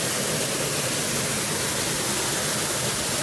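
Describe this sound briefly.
Tall waterfall dropping down a cliff face: a steady, even rush of falling water.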